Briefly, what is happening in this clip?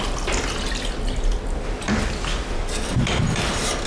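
Liquid poured and dripping into a metal cooking pot, with a few light clinks of a ladle against the pot.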